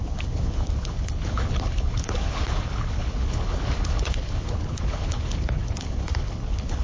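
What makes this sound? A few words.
fire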